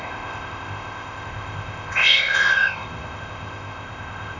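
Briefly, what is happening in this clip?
Black-and-white kitten meowing.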